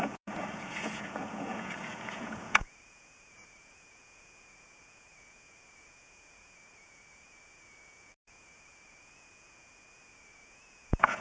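Low background noise that cuts off with a click about two and a half seconds in, leaving near silence with only a thin, steady, slightly wavering high whine; near the end another click brings the background noise back. The pattern is that of the inspection rig's microphone audio being switched off and on again.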